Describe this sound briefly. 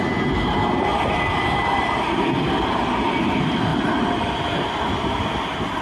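Rotterdam metro train crossing a level crossing: rumble of the wheels on the rails.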